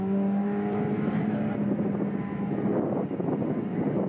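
Sports car engine holding a steady note under power as the car drives away across the lot, fading out about two and a half seconds in. Wind then buffets the microphone.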